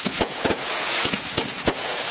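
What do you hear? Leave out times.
Fireworks display: a rapid, unbroken barrage of aerial fireworks launching and bursting, with sharp bangs and dense crackle.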